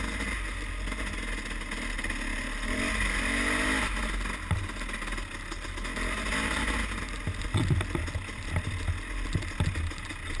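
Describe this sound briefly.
Dirt bike engine running and revving as the bike rides a rough forest trail, its note rising and falling with the throttle over a steady low rumble.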